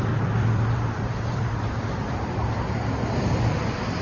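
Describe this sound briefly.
A motor vehicle going by on the street.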